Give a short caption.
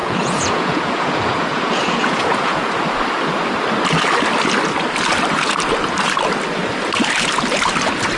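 Steady rush of a flowing stream.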